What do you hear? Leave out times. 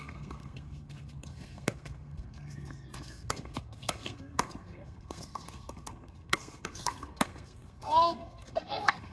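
Pickleball paddles hitting the hollow plastic ball and the ball bouncing on the hard court: many sharp pops at irregular intervals, with voices calling now and then.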